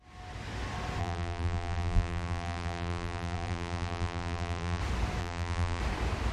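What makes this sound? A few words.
wind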